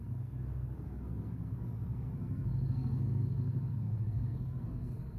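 A low rumble that builds to its loudest about halfway through and dies away again toward the end.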